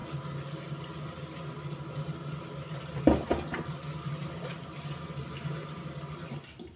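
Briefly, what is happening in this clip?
Plastic produce bag crinkling as it is handled.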